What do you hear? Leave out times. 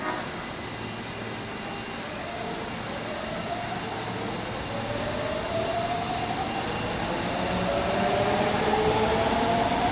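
An Osaka Municipal Subway 22 series train pulls out of an underground station. Its traction motors whine in several parallel tones that rise steadily in pitch as it accelerates, over wheel and rail noise that grows louder as the cars pass.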